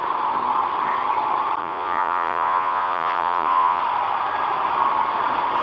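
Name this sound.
recording noise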